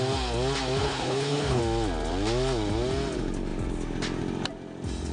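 Two-stroke chainsaw cutting into the base of a tree trunk, its engine pitch wavering and dipping under load for the first three seconds, then a rougher, steadier sound with a few sharp ticks.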